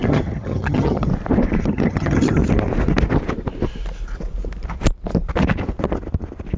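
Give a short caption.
Handling noise of a clip-on external microphone being unclipped and re-clipped.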